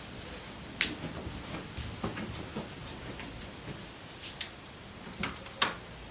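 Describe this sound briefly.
Scattered small clicks and rustles in a quiet small room.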